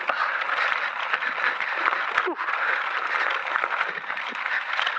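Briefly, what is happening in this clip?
Electric mountain bike tyres crunching and crackling steadily over loose rock and gravel on a dirt trail climb, with the bike rattling.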